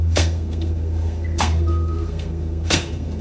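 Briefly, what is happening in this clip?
Hand digging in garden soil.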